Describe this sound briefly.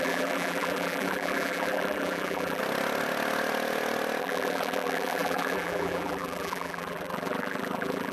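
Motorcycle engines running and accelerating.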